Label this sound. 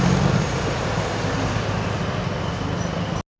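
truck engine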